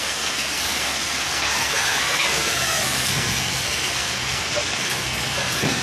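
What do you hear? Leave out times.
Steady rain falling and pattering on surfaces, with a few sharper drips or ticks standing out now and then.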